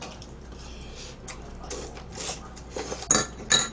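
Chopsticks clicking and clinking against bowls and dishes while eating, a few light taps with two sharper clinks about three and a half seconds in.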